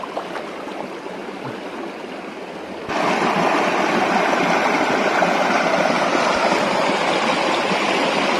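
Shallow stream running over stones. About two and a half seconds in it gives way abruptly to a louder, steady rush of water.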